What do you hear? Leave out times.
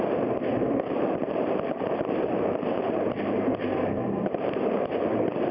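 Fireworks display: a continuous barrage of aerial shells bursting in quick succession, with many overlapping bangs and dense crackling.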